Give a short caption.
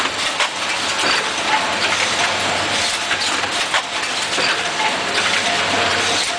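Automatic ampoule blister packing line running: a steady mechanical din of dense clicking and clattering over a low hum.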